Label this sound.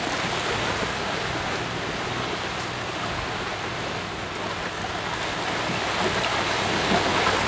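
ambient noise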